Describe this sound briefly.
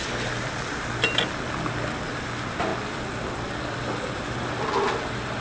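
Raw bacon sizzling on a hot flat-top steel griddle.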